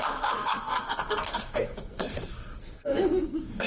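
A man laughing hard in quick bursts, with more laughter starting again about three seconds in.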